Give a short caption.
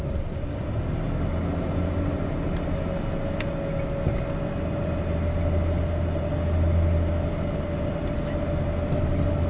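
Isuzu Erga CNG city bus heard from inside the passenger cabin while driving.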